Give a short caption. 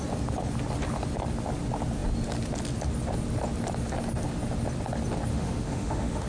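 Rabbits crunching hard feed pellets.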